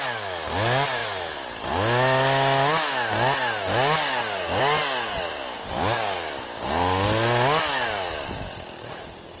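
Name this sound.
chainsaw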